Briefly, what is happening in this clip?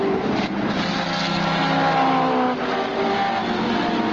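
A field of Group A and Group C touring cars racing past in a pack, several engines at once, their pitch rising and falling as one car after another accelerates and changes gear.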